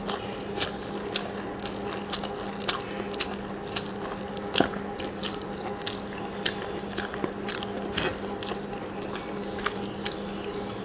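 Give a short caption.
Close-miked chewing and mouth sounds of a person eating rice and mutton curry by hand, with many irregular clicks, over a steady low hum.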